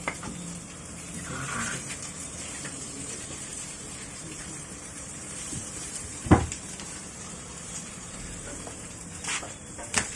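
Pork chops sizzling in hot oil in a frying pan, a steady hiss. A sharp knock comes about six and a half seconds in, and a few lighter clicks near the end.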